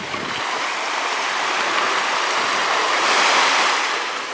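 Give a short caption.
Small waves washing up on a sandy beach and drawing back.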